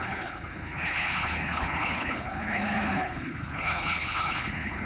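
A flock of Sardi sheep bleating again and again, several calls overlapping, about one a second.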